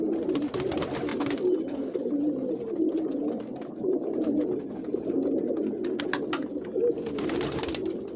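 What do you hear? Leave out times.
A flock of domestic high-flyer pigeons cooing together in a loft: a steady, unbroken chorus of overlapping low coos.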